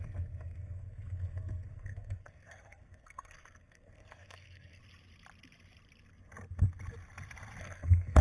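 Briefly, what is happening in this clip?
Handling noise on a radio-controlled race boat's hull, its engine silent.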